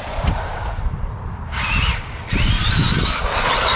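Brushless electric motor of a 1/8-scale 4x4 RC short-course truck whining as it is throttled, the pitch rising and falling with speed, louder and climbing again after about two and a half seconds. A low, uneven rumble runs underneath.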